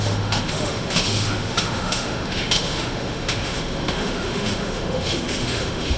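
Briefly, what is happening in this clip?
Scattered light metallic clinks and scrapes of kitchen utensils over a steady background hum of a restaurant kitchen.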